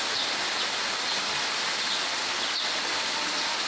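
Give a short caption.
Steady rush of running water, with a small bird giving short high chirps now and then.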